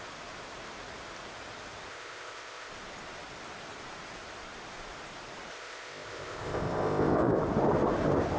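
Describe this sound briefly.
Steady rain hiss.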